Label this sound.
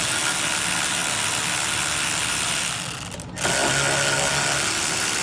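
electric ratchet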